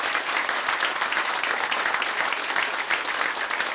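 A crowd applauding, many hands clapping steadily at once.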